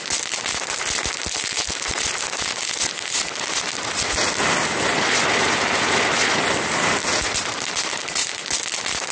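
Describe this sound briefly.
Diwali ground fireworks burning.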